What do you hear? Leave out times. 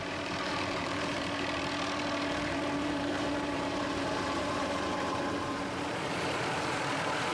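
Helicopter carrying a suspended circular-blade tree-trimming saw.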